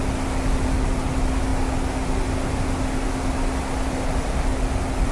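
Steady loud rushing noise from an outdoor webcam microphone, heaviest and rumbling at the low end, with a steady low hum under it; no bird calls are heard.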